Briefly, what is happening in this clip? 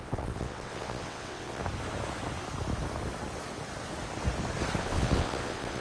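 Ocean surf washing onto a sandy beach.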